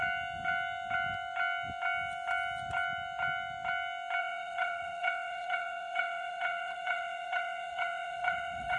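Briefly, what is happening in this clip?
Railway level-crossing warning bell ringing in a fast, even repeat of a single tone, the signal that a train is approaching. A low rumble rises and falls underneath for stretches.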